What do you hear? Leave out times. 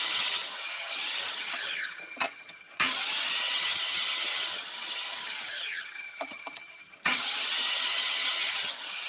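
A sliding miter saw cuts through short wood strips several times, its blade whine rising and falling between cuts.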